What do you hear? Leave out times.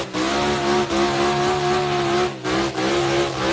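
Supercharged 302 V8 of a classic Ford Mustang revving hard through a burnout over the hiss and squeal of spinning tyres, the engine note rising and falling.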